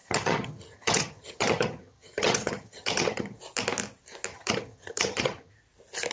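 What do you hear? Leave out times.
Embroidery floss being wound round and round a card to make a tassel.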